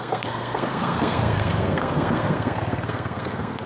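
A small motorcycle engine running as the bike rides across a wooden suspension bridge, its low hum swelling in the middle and easing off, with a few sharp knocks along the way.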